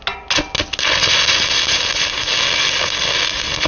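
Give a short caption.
Electric arc welding on steel: three short taps of the arc.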